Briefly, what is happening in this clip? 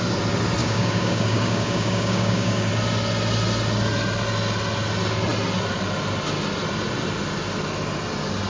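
Ashok Leyland 4x4 borewell drilling rig truck's diesel engine running as it drives slowly over sand.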